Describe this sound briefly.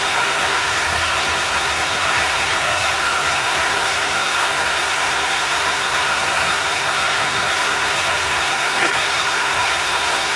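A steady mechanical hum with hiss, like a fan or motor running.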